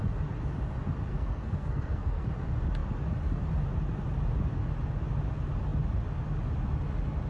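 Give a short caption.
Steady road noise inside a moving car.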